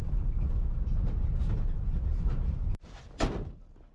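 Vehicle driving: a loud, steady low rumble of engine and road noise that cuts off suddenly about three seconds in. A single brief scrape follows.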